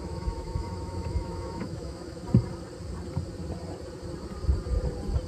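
Honeybees buzzing around an open top bar hive, with a few dull bumps, the loudest about two and a half seconds in.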